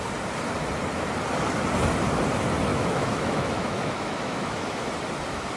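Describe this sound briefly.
Ocean surf breaking and washing up the sand.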